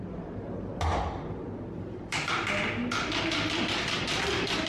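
A coin dropped into a zigzag-track coin donation box: one knock as it goes in about a second in, then, from a little past two seconds, a fast run of clicks, about five a second, as it rolls and rattles down the winding metal channel.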